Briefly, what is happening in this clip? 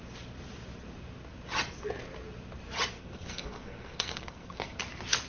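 A trading card box being opened and its plastic pack wrapping torn and crinkled by hand: scattered sharp crackles and clicks.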